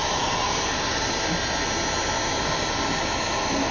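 Electric heat gun running: its fan blows a steady, even rush of air with a faint hum.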